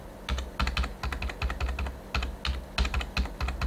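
Computer keyboard keys pressed in an irregular run of sharp clicks, several a second, over a steady low hum.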